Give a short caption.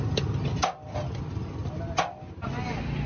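Street-stall din.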